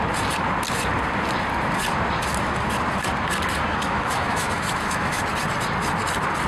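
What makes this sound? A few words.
knife scraping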